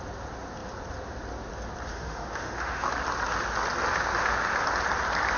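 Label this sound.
applause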